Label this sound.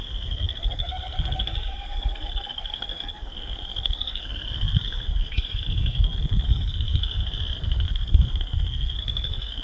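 frog chorus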